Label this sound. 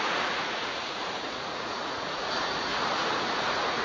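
ocean waves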